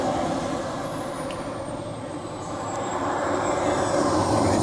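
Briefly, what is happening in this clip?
Electric ducted-fan model jet, a scale F-104 Starfighter, taxiing: a high fan whine over a steady rush of air.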